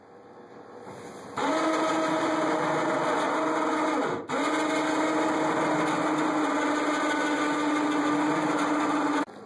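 Electric winch motor running steadily at one pitch as it hoists a lamb carcass on a gambrel. It starts about one and a half seconds in, stops briefly about four and a half seconds in, then runs again.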